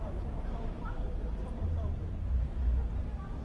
The fruit and veg market, Reading, UK - Buying lemons
Market traders all over the UK have specific ways of vocally promoting their wares to passersby; here is the man selling lemons and cherries one Saturday, in Reading’s Street Market. Recorded with a pair of Naiant X-X omni-directional microphones.
England, UK